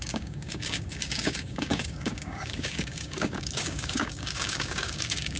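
Rice paddle scraping and tapping in a metal pressure-cooker pot while freshly cooked rice is scooped and fluffed: a busy run of soft crackly scrapes with a few sharper knocks. It cuts off suddenly just before the end.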